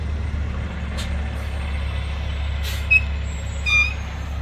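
A semi truck's engine running with a steady low rumble. Two short high beeps sound about three and four seconds in.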